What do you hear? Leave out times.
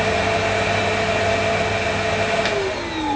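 A Hitachi CV-790 bagless vacuum cleaner's 1000-watt motor runs at full speed with a steady whine, first settling as it comes up to speed.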